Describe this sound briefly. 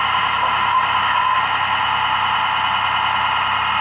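Steady mechanical hum, even throughout, with a few faint brief noises over it.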